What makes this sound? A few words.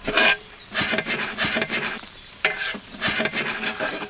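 pouring water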